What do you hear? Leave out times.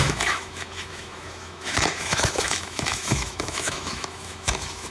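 A small cardboard retail box being opened and handled: scattered clicks, scrapes and rustles of cardboard and paper, with a few sharper snaps.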